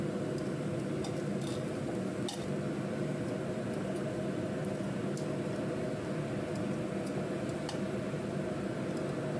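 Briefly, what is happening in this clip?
Slices of battered rice cake (kue keranjang) sizzling in shallow oil in a nonstick frying pan, with scattered small crackles and pops of spitting oil. Under it runs a steady hum, the loudest thing throughout.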